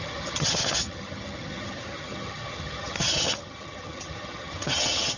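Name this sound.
air blow gun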